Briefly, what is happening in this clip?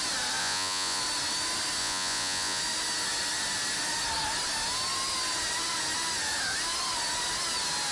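Cinewhoop FPV drone's brushless motors and ducted propellers whining loudly and steadily, the pitch wavering up and down as the throttle changes in flight.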